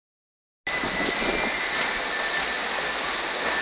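Steady outdoor rushing noise, strongest in the upper range, beginning just under a second in, with a faint thin high tone running through it.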